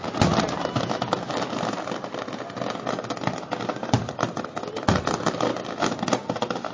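Fireworks display: a continuous crackle of many small bursts, with heavier booms from aerial shells about half a second in and again around four and five seconds in.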